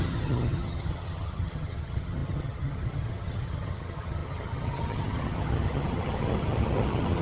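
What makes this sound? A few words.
train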